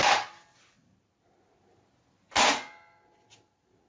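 Sharp gunshot-like cracks: two in quick succession at the start and a single one about two and a half seconds in, followed by a short ringing tail.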